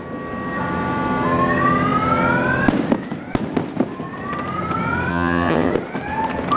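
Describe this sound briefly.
Fireworks display: shells bursting with sharp bangs, mixed with fast warbling shrieks and several rising whistles from whistling fireworks.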